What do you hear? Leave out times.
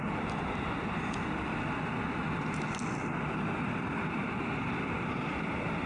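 Distant jet airliner engines at an airport, a steady low rumble as the planes taxi on the airfield.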